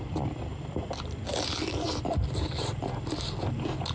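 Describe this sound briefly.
Close-miked chewing and lip-smacking of rice and pork curry eaten by hand.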